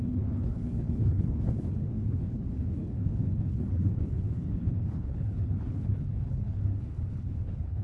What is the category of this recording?
Soundscapes > Indoors